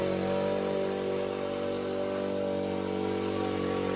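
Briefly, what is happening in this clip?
Honda Commercial walk-behind petrol lawn mower running steadily while cutting grass.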